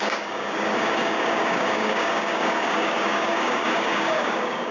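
Vax Air Stretch Pet Max upright vacuum cleaner running steadily, with a click just after the start. About four seconds in, the motor note falls and the noise begins to die away as it is switched off.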